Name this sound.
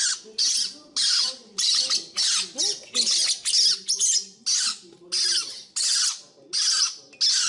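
parrotlet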